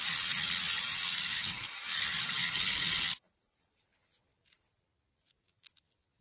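A loud, harsh rasping noise for nearly four seconds, with a brief dip partway through, cutting off abruptly. It is followed by a few light clicks and a soft low thump near the end.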